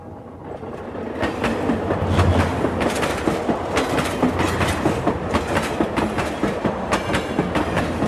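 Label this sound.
train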